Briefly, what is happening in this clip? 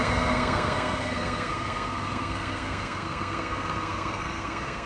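Electric multiple-unit passenger train running past close by: steady rumble of wheels on rail.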